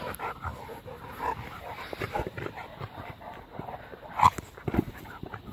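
Bullmastiffs playing: a busy run of short, irregular dog noises and scuffles, with one sharp loud sound about four seconds in.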